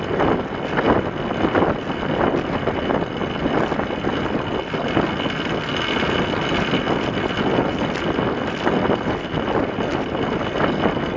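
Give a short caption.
Track bicycle rolling fast on a wooden velodrome track, heard from a camera clamped to its fork. A steady rush of wind and tyre noise runs throughout, with frequent small knocks and rattles and a faint steady high whine.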